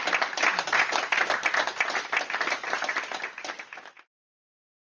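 Audience applauding with dense hand claps, fading out and cutting off abruptly a little over four seconds in.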